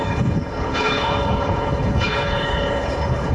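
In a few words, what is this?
bell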